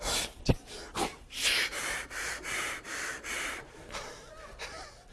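A man's exaggerated frightened gasps and hard, hissing breaths, acting out a scared car passenger: a quick run of breaths, roughly two or three a second, with a sharp knock less than half a second in.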